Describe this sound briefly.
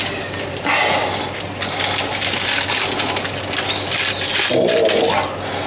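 Food-preparation handling noises: scattered clicks and knocks.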